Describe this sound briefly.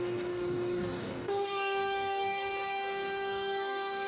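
Spindle and surfacing cutter head of a CNC-style gantry wood machine flattening the face of a timber blank.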